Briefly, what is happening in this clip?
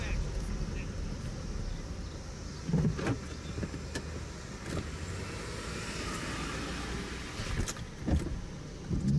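A car driving, heard from inside the cabin as a steady low road rumble.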